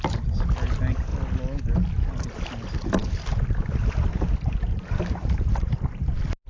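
Wind buffeting the microphone of a kayak-mounted camera as the kayak moves across open water: a steady, uneven low rumble with scattered crackles. It drops out for an instant about six and a half seconds in and comes back.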